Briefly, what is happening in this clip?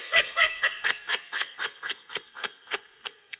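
Laughter: a short giggle.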